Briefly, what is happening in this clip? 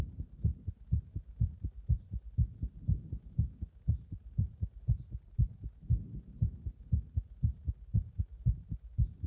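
A human heartbeat recorded close up: a steady, regular train of low, dull beats. By the uploader's account it was recorded just after drinking a Monster energy drink and applying pressure.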